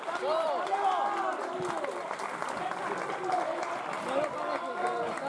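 A small live crowd shouting and clapping, many voices calling out over one another, with clapping running through most of it.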